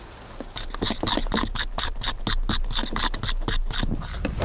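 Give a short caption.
Eggs being beaten by hand in a small bowl, with rapid clinking strokes in two spells.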